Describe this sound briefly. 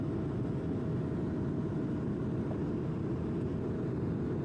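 Cabin noise of an Airbus A220 in its climb after takeoff: a loud, steady rush of its Pratt & Whitney PW1500G geared turbofan engines and the airflow over the fuselage, heard from a window seat.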